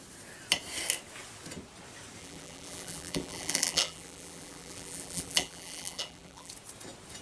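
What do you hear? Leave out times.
Small kitchen knife slicing a cucumber on a ceramic plate. About ten irregular sharp clicks come as the blade cuts through and strikes the plate.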